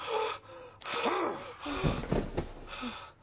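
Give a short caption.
A man panting and gasping hard in fright: quick, uneven breaths, several of them catching into short voiced sounds.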